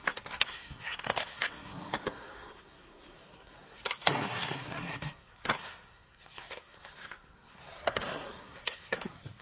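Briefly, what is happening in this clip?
Skateboard urethane wheels rolling on concrete, with board pops, scrapes along a concrete ledge and hard slaps and thuds of landing, in several separate tries with quieter spells between.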